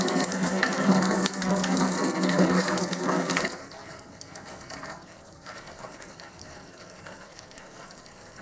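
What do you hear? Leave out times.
Water from a filling hose splashing into the empty stainless-steel tub of a Hoover W3590 single-tub washing machine.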